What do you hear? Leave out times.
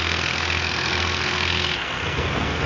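Diesel tractor engine, a Massey Ferguson 385, running steadily at working speed to drive a wheat thresher through a belt. Its low, even pulsing sits under the rushing hiss of the thresher drum and of grain and chaff being blown out.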